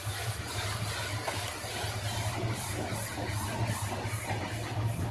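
Pressure washer running: a steady motor hum under the hiss of the water jet blasting the concrete pool floor. In the second half the hiss pulses rhythmically, about three times a second.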